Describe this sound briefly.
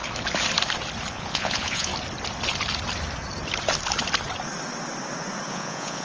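A hooked brown trout splashing at the surface of a shallow creek as it is drawn in on the line, in a run of irregular sharp splashes.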